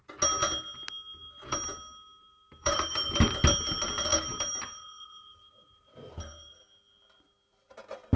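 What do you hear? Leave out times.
Bell of a 1930s Ericsson bakelite telephone ringing in irregular bursts of rapid clapper strikes, each burst trailing off in a ring, with a few dull knocks between them.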